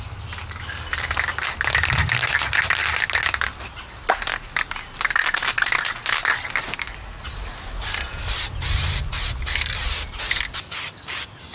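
Aerosol spray-paint can shaken hard, its mixing ball rattling in two long spells, then sprayed in a series of short hissing bursts.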